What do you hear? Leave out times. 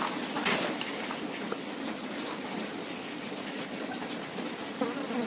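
A steady low buzz with a few knocks and taps over it.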